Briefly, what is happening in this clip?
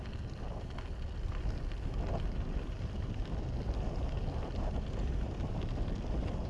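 Wind buffeting the camera microphone while cycling, a steady low rumble without a break.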